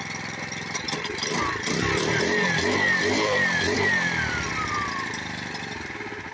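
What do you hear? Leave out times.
Makita EK7651H cutoff saw's four-stroke gas engine running just after being pull-started on its freshly repaired recoil starter. The engine is revved up and down several times.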